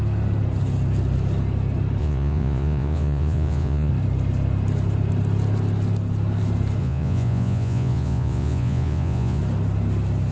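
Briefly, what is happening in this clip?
A vehicle's engine running steadily as it drives slowly along a rough dirt trail.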